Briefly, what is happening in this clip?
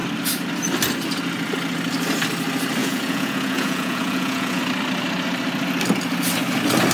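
Garbage truck's diesel engine running steadily.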